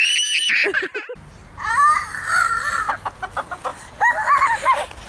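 A short high-pitched cry in the first second, then a chicken squawking and clucking. A cluster of its loudest squawks comes about four seconds in.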